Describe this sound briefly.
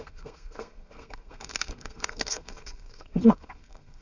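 Plastic wrapper of an individually wrapped cookie crinkling and tearing open, a quick run of crisp crackles.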